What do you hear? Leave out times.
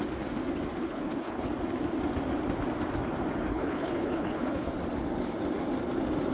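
Miniature ride-on locomotive running steadily along small-gauge track, its running noise and the wheels on the rails mixed into one even sound.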